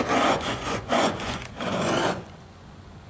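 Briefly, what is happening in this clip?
Serrated bread knife sawing back and forth through the crunchy crust of a home-baked loaf on a wooden cutting board, a rasping crackle with each stroke, in two bouts.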